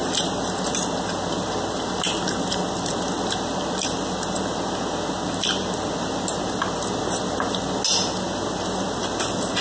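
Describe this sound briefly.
A person chewing fried chicken and noodles, with scattered sharp clicks of a metal fork against a ceramic plate.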